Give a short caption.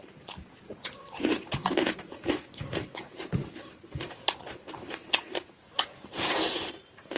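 Close-up sound of a person eating rice and fish curry by hand, with irregular chewing and crisp crunching bites.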